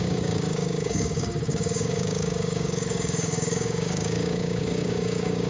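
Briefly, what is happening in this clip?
Motorcycle engine running steadily while riding along a rutted dirt track.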